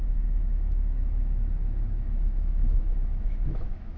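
Steady low rumble of engine and road noise heard inside the cabin of a moving minibus.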